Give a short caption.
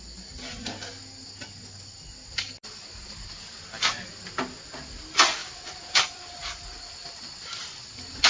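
Steady high-pitched insect chorus, such as crickets.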